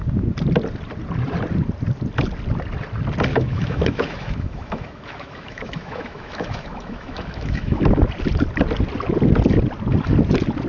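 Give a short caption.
Wind buffeting the microphone over a kayak, with choppy water slapping and splashing against the hull in many short hits.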